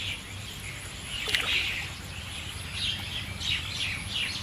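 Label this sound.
bird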